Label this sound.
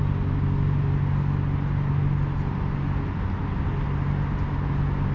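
engine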